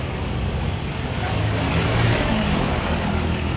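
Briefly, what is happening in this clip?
Street traffic passing close by.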